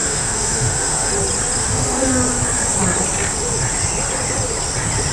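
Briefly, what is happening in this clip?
Steady, high-pitched drone of insects, with a rapid pulsing chirp just beneath it.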